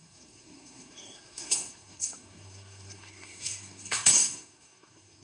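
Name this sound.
cooking utensils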